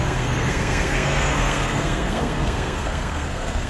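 Steady outdoor street noise with traffic and faint voices of people nearby.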